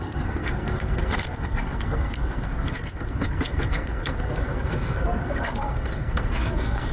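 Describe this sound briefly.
Cooked lobster and crayfish shells being cracked and peeled apart by hand, with chewing, as a string of small crackles and clicks over a steady low rumble.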